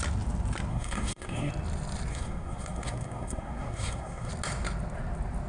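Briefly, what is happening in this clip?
Hand mashing and mixing soft boiled pumpkin with flour and spices on a stainless steel plate: low squishing and scraping, with scattered sharp clicks of the hand and bangles knocking against the steel.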